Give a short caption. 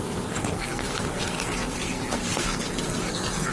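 Gray tabby Scottish Fold cat grooming itself.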